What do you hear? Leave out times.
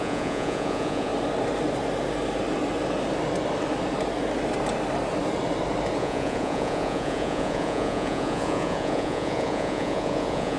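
Steady engine and tyre noise of a four-wheel-drive vehicle driving slowly over gravel and rubble, heard from inside the cabin.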